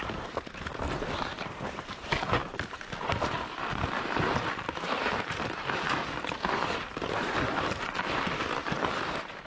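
Touring skis on climbing skins sliding and scraping over snow, with crunching, many sharp clicks and ski-pole plants, the sound swelling and easing with each stride.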